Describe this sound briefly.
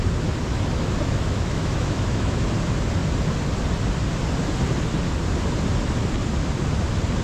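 Steady rush of a flooded mountain river pouring over boulders in muddy white-water rapids, the river swollen by monsoon flood.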